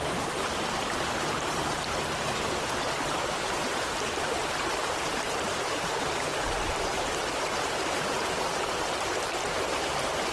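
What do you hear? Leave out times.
Small creek running over rocks in a shallow riffle, a steady rushing wash of water.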